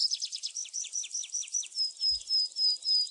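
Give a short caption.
Forest ambience of insects and birds: a steady high insect buzz with birds calling in repeated fast runs of short chirps.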